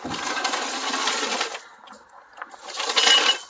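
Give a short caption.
Steel floor jack dragged across gravel in three pulls.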